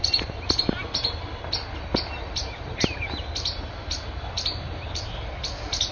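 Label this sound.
ambience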